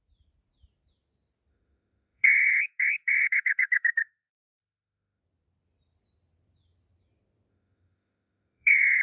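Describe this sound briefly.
Inhambu pé-roxo tinamou call being blown on a throat-style hunting call (pio garganta): short runs of rapid whistled notes that fall slightly in pitch. There are seven runs and a couple of single notes.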